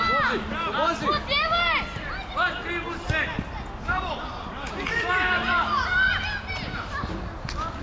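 Shouted calls from players and coaches on an outdoor football pitch, many high-pitched children's voices overlapping, with one sharp knock a little under three and a half seconds in.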